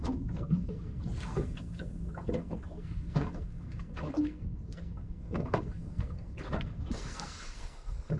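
Small waves lapping and slapping irregularly against the hull of a drifting boat, over a low steady hum. A brief hiss comes in about three quarters of the way through.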